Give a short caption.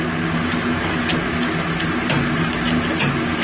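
Riding mower engine running steadily at idle.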